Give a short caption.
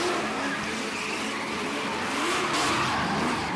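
BMW E36 drift car doing donuts: tyres screeching steadily while the engine revs rise and fall.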